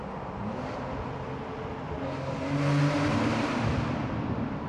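Porsche 992 Carrera S Cabriolet's twin-turbo flat-six and sports exhaust running under way, heard with the roof down inside a road tunnel over a rush of wind and road noise. The sound grows louder about halfway through, then eases off.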